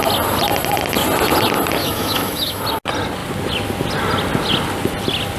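Small birds chirping outdoors. The first half is quick twittering; after a brief dropout about halfway, short downward-slurred chirps come about one or two a second.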